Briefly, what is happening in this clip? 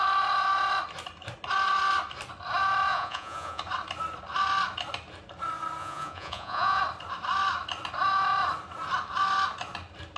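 Cricut Joy cutting machine cutting Smart Vinyl without a mat: its motors whine in short, stop-start pitched bursts as the blade carriage and rollers move the vinyl.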